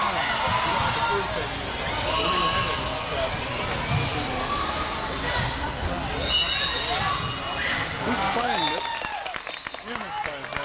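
Indoor volleyball match: many overlapping voices of spectators and players, with thuds of the ball being hit. Near the end comes a run of sharp claps as the rally ends.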